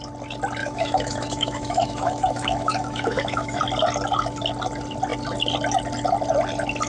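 Water gurgling and dripping in a Goldbox gold concentrator as low-pressure jets wash heavy black sand through its tray, over the steady hum of the small water pump. The splashing picks up about half a second in.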